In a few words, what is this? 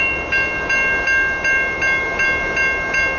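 crossing bell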